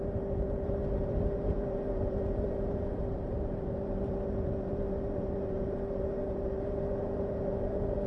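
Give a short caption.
Suzuki GSR750 inline-four engine under way.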